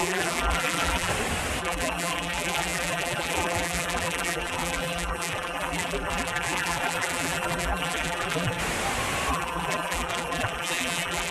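Steady rush and splashing of water in an indoor water-park pool, with faint children's voices in the background.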